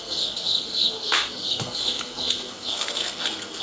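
Chicks peeping steadily, a quick run of short, high, falling chirps, about three or four a second. A single sharp knock sounds about one and a half seconds in.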